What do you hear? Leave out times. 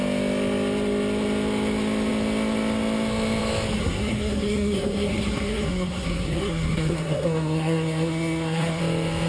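Ford Anglia special saloon race car's engine under hard racing load, heard from inside the stripped cabin.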